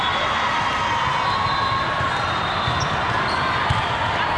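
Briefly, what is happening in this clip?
Hall ambience during indoor volleyball play: a steady din of many voices and calls, with volleyballs bouncing and being hit.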